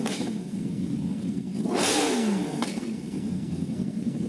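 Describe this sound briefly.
Yamaha R1's crossplane inline-four idling and being revved in four throttle blips.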